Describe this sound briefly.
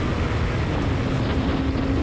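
Motorcycle engine under acceleration.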